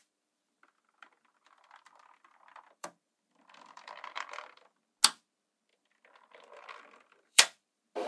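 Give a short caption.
Small neodymium magnetic balls clicking sharply as they snap together, with soft scraping between the clicks as strips of balls are pushed along the table.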